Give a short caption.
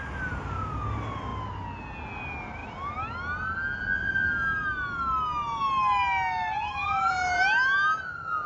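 Emergency-vehicle sirens on a fire ladder truck and police cars, in a slow rising and falling wail.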